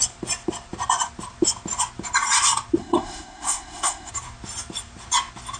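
Felt-tip marker writing on paper: a quick run of short, faint strokes as letters are written out, with two slightly louder strokes about three seconds in.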